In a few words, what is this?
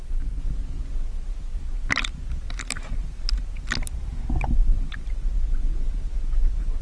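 kayak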